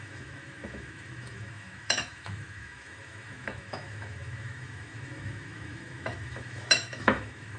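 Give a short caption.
Metal spoon stirring cornflour and water into a slurry in a glass bowl, scraping and clinking against the glass now and then.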